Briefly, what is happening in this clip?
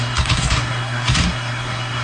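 Typing on a computer keyboard: runs of quick keystrokes broken by short pauses, over a steady low hum.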